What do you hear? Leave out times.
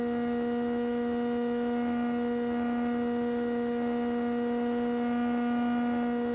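Electric motor and propeller of a Skysurfer RC glider running at steady throttle, picked up by the plane's onboard camera microphone.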